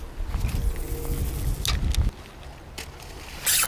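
A cast with a spinning rod and reel: a low rumble of wind and clothing on the body-worn microphone for about two seconds that stops abruptly, a click, then a short zip near the end.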